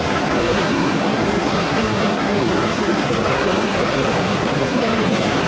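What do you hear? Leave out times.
Industrial exhaust fan running steadily: a loud, even rush of air with a low rumble and faint steady hum tones.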